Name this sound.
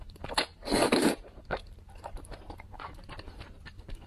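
eating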